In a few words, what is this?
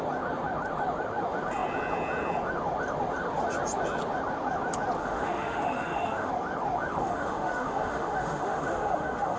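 police siren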